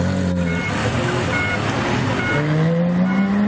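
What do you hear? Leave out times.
A Porsche 911 GT3 RS's flat-six pulls away.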